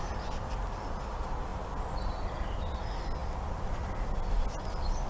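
Garden ambience: a few faint, short bird chirps over a low steady rumble.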